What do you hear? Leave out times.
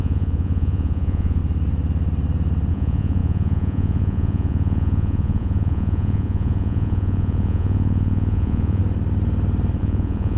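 Harley-Davidson Road Glide's V-twin engine running steadily under load as the motorcycle rides uphill, with a strong low engine note.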